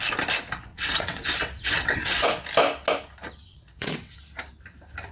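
Socket ratchet working the muffler bolts out of a Craftsman push mower's engine: a run of quick, uneven metal ratcheting strokes, then a single sharp clink about four seconds in.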